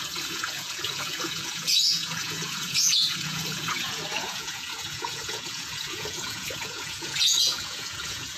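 Red-tail catfish splashing at the pond surface while feeding: four short, loud splashes, two about two and three seconds in and two more near the end, over a steady sound of running water.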